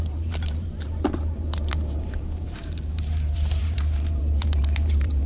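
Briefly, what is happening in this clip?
Crackling and sharp clicks of footsteps on dry straw and reed stalks.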